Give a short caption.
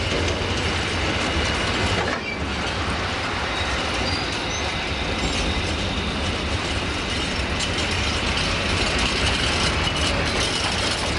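Freight wagons rolling past close by, their wheels rumbling and clattering over the rail joints.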